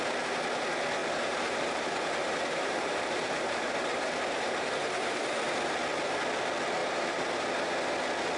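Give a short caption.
Single-engine high-wing light aircraft's engine and propeller running steadily in flight, heard from inside the cockpit along with rushing airflow. The engine holds one constant tone.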